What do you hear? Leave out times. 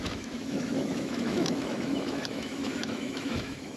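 Mountain bike rolling fast over a dirt and leaf-litter singletrack: the tyres run steadily on the ground while the chain and frame give short clicks and rattles over bumps.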